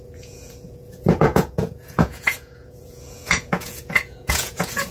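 Wooden rolling pin clacking and knocking on the counter as pie dough is rolled out on a pastry mat. A quick run of sharp knocks comes about a second in, followed by more spaced knocks and clicks.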